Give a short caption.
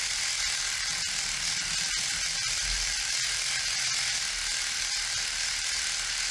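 Dspiae reciprocating sander running with a steady, high-pitched mechanical buzz as its sanding tip works inside a recess of a plastic model part.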